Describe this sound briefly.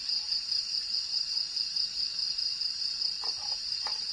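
Night insect chorus: a steady, high-pitched, finely pulsing trill of crickets.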